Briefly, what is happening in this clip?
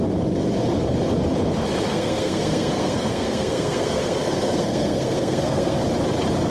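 Go-kart engine running on the throttle, heard from an onboard camera through a dense rush of wind and rain noise on the microphone.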